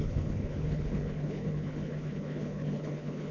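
Steady low machine hum with a low rumble underneath that gradually fades.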